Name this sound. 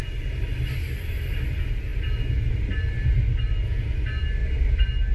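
train bell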